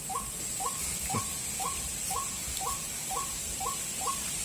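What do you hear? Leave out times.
White-breasted waterhen (ruak-ruak) calling.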